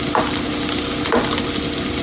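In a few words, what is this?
spoon stirring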